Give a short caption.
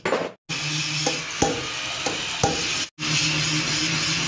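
Light metal clicks and taps of hand tools working on a sewing machine head.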